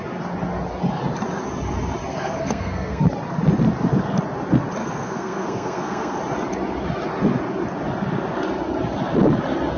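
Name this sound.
light aircraft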